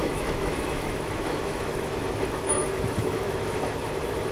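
Garib Rath Express passenger coaches running at speed, heard from on board: a steady rumble of wheels on rails.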